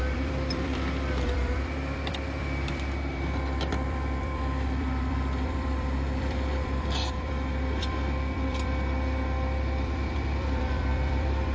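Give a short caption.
Diesel engine of a tracked loader running steadily.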